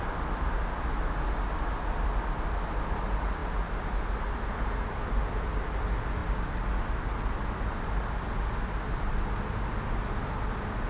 forest near Bonaforth, Deutschland. Tunnel under railway, shotguns - Tunnel under railway - shotguns
small tunnel under railroad with strange resonance, 35 meters long, 1,5 meter wide, at one end 3 meters high, other end 1.6 meters high. Recorded using 2 shotgun microphones: right channel at one end pointing to the forest, left channel at the other end pointing inside the tunnel.